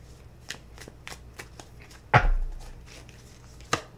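Tarot cards being shuffled by hand: a run of light, quick card flicks, with one louder soft thump a little past halfway and a sharp click near the end as a card is drawn.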